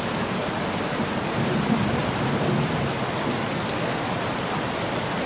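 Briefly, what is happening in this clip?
Steady rain falling.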